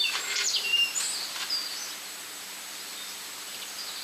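A small bird chirping a few short, high calls in the first second and a half, then only a faint steady hum of room tone.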